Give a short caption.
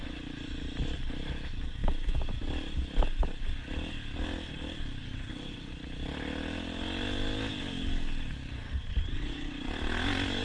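Honda CRF250F dirt bike's single-cylinder four-stroke engine revving up and falling back again and again with the throttle while riding rough trail, with clattering and a couple of sharp knocks from the bike over the terrain.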